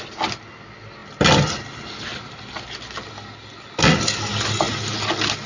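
A sharp metallic clink against the stainless saucepan about a second in. From about three and a half seconds in, a faint steady hiss with small clicks as chopped onion starts to fry in a little oil.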